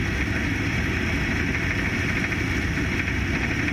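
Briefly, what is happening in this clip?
Factory stock dirt-track race car's engine running hard at racing speed over a steady rush of noise.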